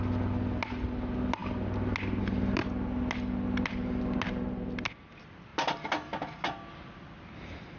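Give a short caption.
Split firewood clacking as pieces are laid in a stainless steel fire stand.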